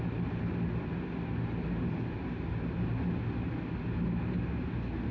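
Nankai 1000 series electric train running along the line, heard from the driver's cab: a steady running noise of wheels on rails with a low, even hum.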